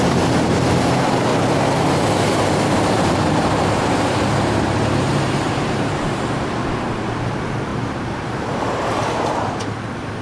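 Cars passing on a road, with tyre and engine noise. One vehicle swells up about one and a half seconds in and slowly fades away, and a fainter one passes about eight and a half seconds in.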